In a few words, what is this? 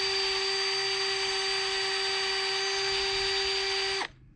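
power tool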